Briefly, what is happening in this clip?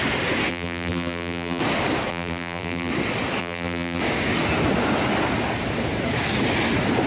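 Small sea waves washing onto a sandy beach, with wind blowing across the microphone; the sound swells and eases without stopping.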